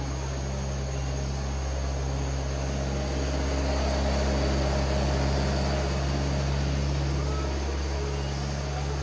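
Zoo road-train tram running steadily along a path, heard from one of its towed carriages: a continuous low engine hum that grows a little louder about halfway through.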